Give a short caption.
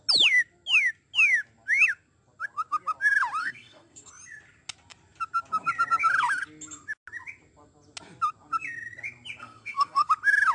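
White-rumped shama singing.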